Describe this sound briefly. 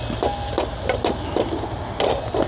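Wooden spatula scraping and knocking against a camping pot while food is pushed out of it into a metal bowl: a run of light, irregular clicks and taps.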